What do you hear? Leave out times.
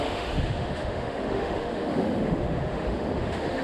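Ocean swell surging and breaking against the rock ledge below, a steady wash of surf that rises and falls, with wind buffeting the microphone.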